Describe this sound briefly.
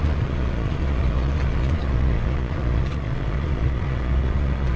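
Idling 1991 Mazda Miata with its 1.6-litre four-cylinder and air-conditioning blower running, heard from inside the cabin as a steady low hum and rush of air. A few light clicks from hand tools on the dash trim.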